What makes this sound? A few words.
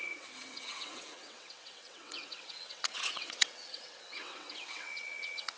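animal calls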